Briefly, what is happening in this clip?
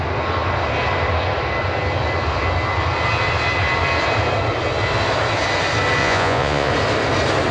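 Boeing 737-800 airliner's CFM56-7B turbofan engines spooling up for takeoff.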